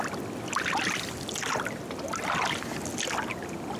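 Oars of an inflatable rowing boat pulling through the water, with a short splash and swish about every second.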